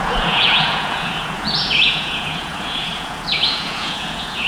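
A bird singing faintly in short high phrases, one every second or so, over the quiet hush of the forest.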